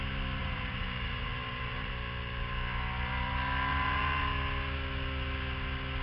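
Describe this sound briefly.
Motorcycle engine heard from a bike-mounted camera, its pitch rising and falling again and again as the rider rolls on and off the throttle through a series of curves. A steady low hum runs underneath.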